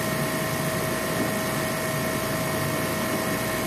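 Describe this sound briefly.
Machinery running steadily: an even, unchanging noise with a few constant tones over it.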